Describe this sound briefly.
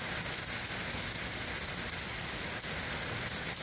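Rain falling steadily in a summer thunderstorm, with scattered sharp taps of individual drops.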